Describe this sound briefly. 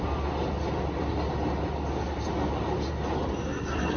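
Running noise inside a Hankyu 2300 series electric train car under way: a steady low rumble of wheels on rails and running gear, with no sudden knocks.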